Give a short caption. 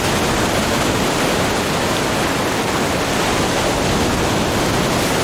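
Small ocean waves washing onto a sandy beach: a steady rushing of surf that swells slightly now and then.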